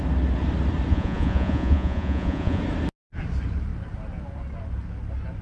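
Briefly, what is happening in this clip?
Steady low rumble of a boat engine idling.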